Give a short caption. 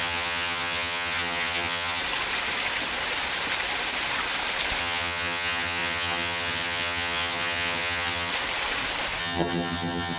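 Small ornamental waterfall splashing over rocks.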